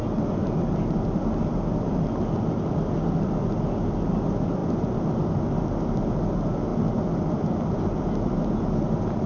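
Airliner cabin noise in flight: a steady low rumble of engines and rushing air, heard from inside the cabin.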